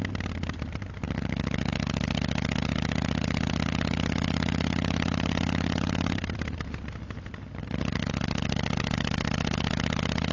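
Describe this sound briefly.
Harley-Davidson Forty-Eight's air-cooled 1200 cc V-twin through Vance & Hines exhaust pipes.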